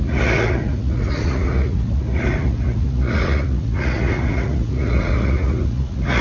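A woman breathing with exertion during a dumbbell set, faint, one breath about every second, over a low steady hum.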